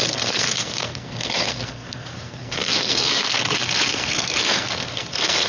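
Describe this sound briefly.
Plastic bags of Brach's jelly beans crinkling in several irregular bouts as they are handled and shifted, over a low steady hum.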